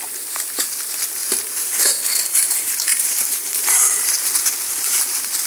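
Dry leaf litter and twigs crackling and rustling under the hooves of cattle walking past, an irregular patter of small cracks with a few louder crunches.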